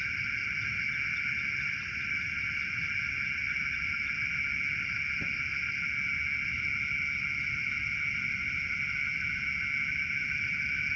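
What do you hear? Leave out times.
Dense, steady chorus of night insects such as crickets, an unbroken high chirring, with a low steady rush underneath.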